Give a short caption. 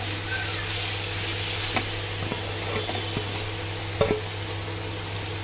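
Sliced onions sizzling in hot oil in a frying pan while being stirred with a wooden spatula, with a few sharp clicks of the spatula against the pan.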